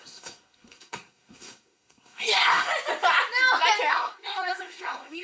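A few faint knocks and shuffles, then from about two seconds in, two girls laughing loudly.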